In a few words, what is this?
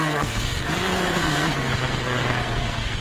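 dirt bike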